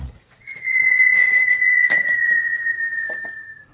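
A single long whistle, the launch whistle of a celebratory firework shell, holding one high note and sliding slowly lower for about three seconds before it stops. A few faint knocks sound under it.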